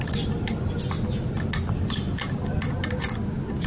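Light metallic clicks, about a dozen at uneven intervals, from a small screwdriver working the screw in the centre of a Bolex H16 Reflex's frame-rate dial.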